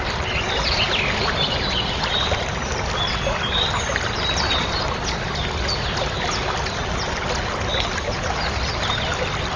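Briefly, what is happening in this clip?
Small birdbath fountain trickling steadily, with irregular light splashes as a California scrub jay bathes in the shallow water.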